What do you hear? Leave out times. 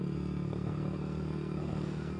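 Motorcycle engine running steadily at cruising speed, heard from the rider's position.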